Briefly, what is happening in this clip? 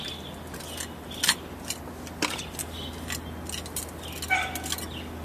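Small metal spatula spreading and scraping patching plaster onto a concrete block wall: irregular short scrapes and taps, over a steady low hum.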